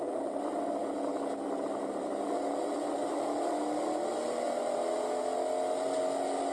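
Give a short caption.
Pure stock race car's engine heard from inside the cockpit.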